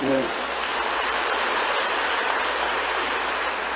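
A large congregation applauding: a steady, even wash of clapping that comes in about half a second in and holds.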